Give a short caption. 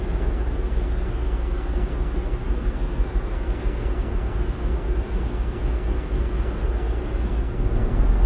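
Steady running noise of a ferry under way, heard on the open deck: a low engine and machinery hum with a rush of wind and sea.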